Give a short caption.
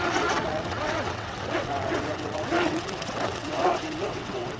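Radio-controlled 1/10-scale modern hydroplane racing boats running at speed.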